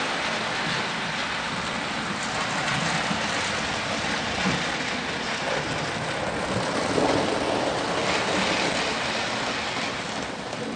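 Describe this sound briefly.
Model trains running on a 00 gauge layout.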